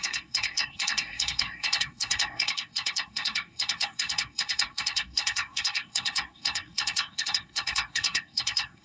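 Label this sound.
toy mechanism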